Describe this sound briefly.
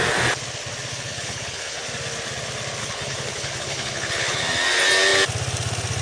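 Small motor scooters running along a road, heard from a riding scooter: a steady engine drone mixed with wind noise, the engine pitch rising and falling as they speed up and slow down. The sound changes abruptly several times where the shots change.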